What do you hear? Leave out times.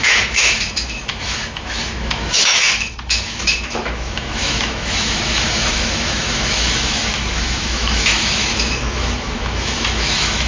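Lego combat robot's vertical spinner and drive motors humming steadily while it hits a Lego set, with repeated sharp plastic clatters and rattles as bricks are knocked loose and skitter across the concrete floor.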